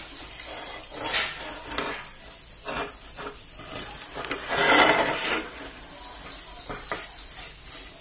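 Wooden spatula scraping and pressing crumbly flour-and-butter roux around a nonstick pan, breaking up the lumps as the flour fries. The strokes are irregular, with the loudest about four and a half seconds in.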